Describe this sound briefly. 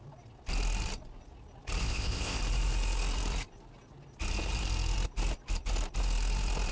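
Electric tufting gun running in stop-start bursts as it shoots yarn through the backing cloth. There are two short bursts.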